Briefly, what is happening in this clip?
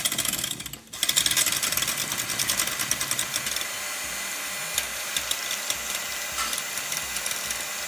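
Electric hand mixer running.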